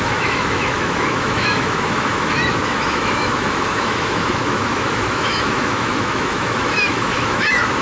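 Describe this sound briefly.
A flock of gulls calling over and over in short, scattered squawks as they swoop and feed, over a steady rush of flowing river water.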